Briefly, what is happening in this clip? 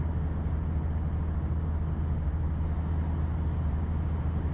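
Steady drone of a car driving on a wet road: a constant low engine and road rumble with tyre hiss over it.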